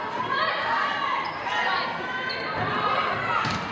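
Volleyball rally in a school gymnasium: players and spectators shouting and calling out throughout. A sharp smack of a hand hitting the ball comes near the end, echoing in the hall.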